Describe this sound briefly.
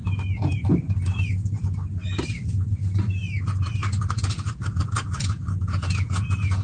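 Small knife cutting the stems and seed cores out of green bell peppers (capsicums) on a steel plate: scattered crisp clicks and crunches. Birds chirp in the background over a steady low hum.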